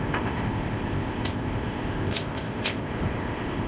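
About five sharp, short cracks from pistols at an indoor range, irregularly spaced, three of them within about half a second near the three-quarter mark.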